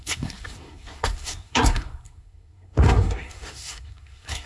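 England's Black Bear steel wood stove being manoeuvred onto a brick hearth: a series of knocks and thumps as it is lifted and set down. The heaviest thump comes about three seconds in.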